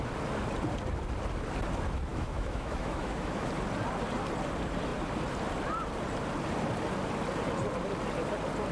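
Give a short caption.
Fast mountain river rushing over rocks: a steady, loud water noise.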